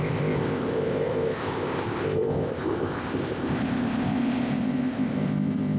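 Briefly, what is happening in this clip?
Road traffic going by on a city street.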